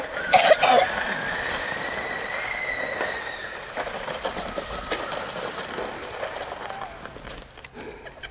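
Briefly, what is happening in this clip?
A child's long, high-pitched squeal while riding a sled downhill.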